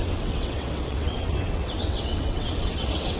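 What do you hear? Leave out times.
Several songbirds singing and calling in summer woodland, with overlapping high chirps and rapid trills.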